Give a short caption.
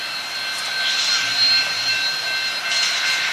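Union Pacific 844, a 4-8-4 Northern-type steam locomotive, running at close range with a steady high whine and a hiss of steam.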